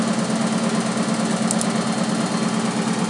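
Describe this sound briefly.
A fan running with a steady hum, strongest low down with a fast even pulse in it.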